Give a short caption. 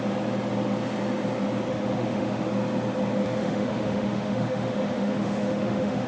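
Steady hum from a switched-on JBL UREI 6260 power amplifier at idle, a few steady low pitches over an even whirring noise.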